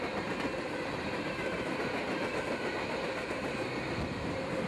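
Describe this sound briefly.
Freight train's hopper and tank cars rolling past close by, steel wheels on the rails with a steady tone running through the noise.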